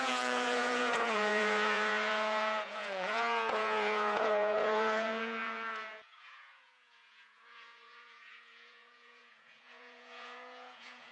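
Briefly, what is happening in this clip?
Rally car engines revved hard, the pitch climbing and dropping through gear changes as a car drives the stage.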